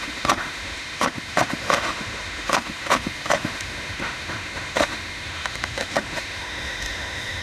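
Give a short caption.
Cleaver chopping red chili peppers on a wooden cutting board.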